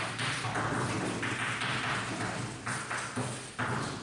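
Chalk on a blackboard as a line of handwriting goes up: a quick run of short tapping, scraping strokes, about two or three a second.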